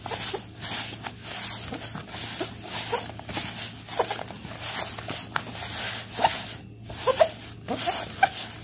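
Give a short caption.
Stiff odading dough being stirred and squashed with a wooden spoon in a plastic bowl: a quick, uneven run of scrapes, squelches and knocks against the bowl.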